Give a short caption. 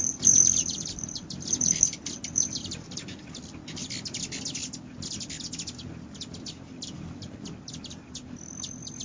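Hummingbirds flying around nectar feeders.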